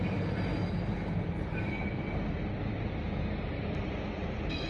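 Taiwan Railway diesel-electric locomotive R158 running past close by on a freight train, a steady heavy engine and rail rumble that eases slightly. Faint metallic wheel squeal appears partway through and grows stronger near the end.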